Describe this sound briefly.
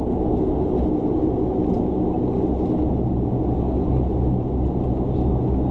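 Dash 8 Q400's turboprop engines and propellers droning steadily, heard from inside the passenger cabin as the airliner taxis after landing. The drone is low, with a few steady humming tones.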